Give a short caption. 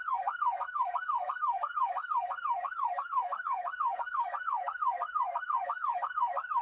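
Police siren in yelp mode.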